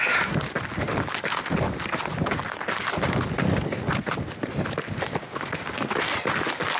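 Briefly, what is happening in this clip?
Running footsteps on a narrow dirt and rock mountain trail.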